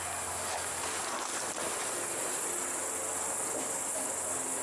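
Crickets chirring steadily, with a few faint knocks, such as handling or footsteps, about half a second in and again near the middle.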